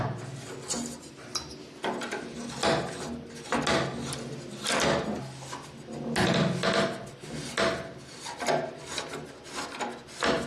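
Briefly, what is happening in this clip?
Hands fitting and turning a cylindrical door lock's metal rose cover onto its threaded housing.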